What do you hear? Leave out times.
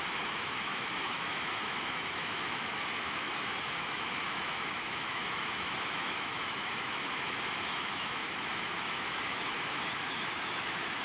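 Twin Falls, a 31-foot waterfall, pouring over a rock ledge into its pool.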